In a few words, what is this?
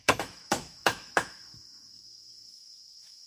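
tool strikes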